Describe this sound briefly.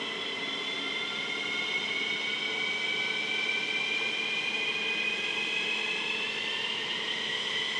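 F-15E Strike Eagle jet turbine whining on the ground.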